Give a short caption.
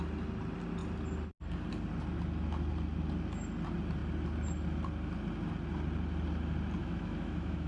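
Steady motor-vehicle engine drone with road noise, as heard on the move.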